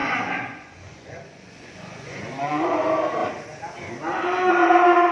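Cattle mooing: one call fading just after the start, another around the middle, and a long, steady moo starting about a second before the end.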